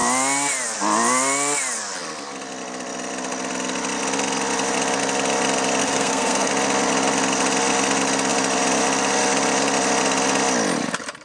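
Husqvarna 128LD string trimmer's small two-stroke engine, freshly repaired with new fuel lines and a new fuel filter and with its carburetor adjusted. It is revved up and down twice, then settles to a steady idle, and near the end it is switched off and winds down.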